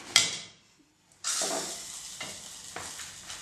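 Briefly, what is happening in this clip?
Props being handled on a table: a string of sharp knocks and clinks over a soft hiss.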